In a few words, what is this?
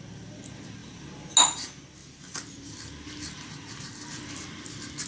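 steel tumbler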